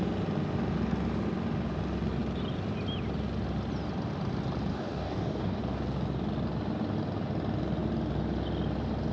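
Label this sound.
engine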